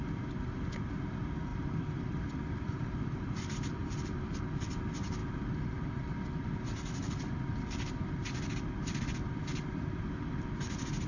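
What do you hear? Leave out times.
Airbrush spraying paint, a hiss that comes and goes as the trigger is worked, over a steady hum.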